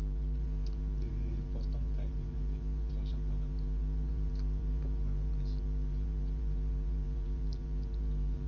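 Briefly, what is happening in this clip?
Steady electrical mains hum throughout, with faint scattered wet mouth clicks from chewing a soft steamed bakpia bun.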